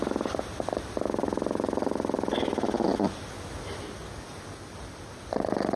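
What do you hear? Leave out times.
Chihuahua growling in two long, rough rumbles.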